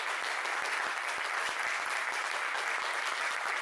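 Audience applauding: a steady patter of many hands clapping.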